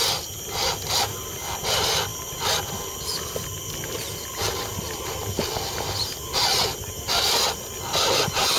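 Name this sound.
RC car motor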